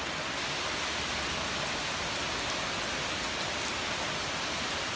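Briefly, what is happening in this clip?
Steady rain falling, a continuous even hiss without a break.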